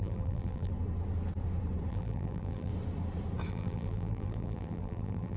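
A car engine idling, heard inside the cabin as a steady low hum. Over it come faint rustles and small clicks as a knit sweater is pulled onto a dog, with one brighter tick about three seconds in.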